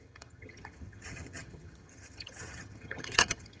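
Kayak paddle strokes in calm water: quiet dripping and trickling off the blades, with one short, sharper sound about three and a half seconds in.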